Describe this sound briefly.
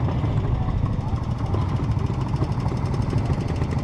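Moped engines running, mixed with people talking.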